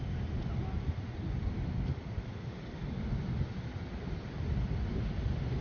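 Steady low rumble of outdoor urban background noise, without any distinct event.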